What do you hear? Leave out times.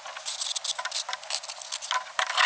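Knife blade cutting and scraping through polystyrene foam.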